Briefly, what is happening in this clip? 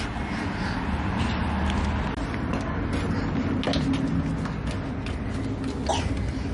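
A toddler climbing into a car through the open rear door: a few sharp knocks and clicks on the door sill and seat over a steady low hum.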